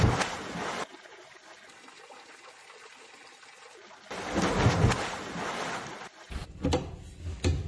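A diver entering a pool feet-first with a loud splash, heard twice, with a quieter rush of water between the splashes. From about two-thirds in, a different sound takes over: a low rumble with a run of sharp knocks and clatters.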